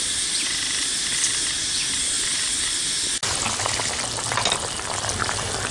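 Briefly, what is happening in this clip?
Chicken pieces with lemongrass and chilies boiling in broth in a wok over a wood fire, a steady bubbling hiss.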